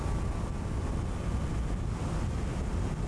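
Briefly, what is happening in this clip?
FPV drone's electric motors and propellers whining.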